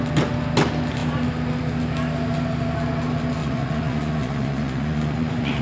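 Hydraulic static pile driver's engine running steadily, with two sharp knocks in the first second.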